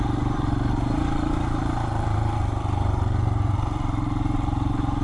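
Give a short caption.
Royal Enfield Himalayan's single-cylinder engine running steadily under way, its pitch rising and falling a little with the throttle.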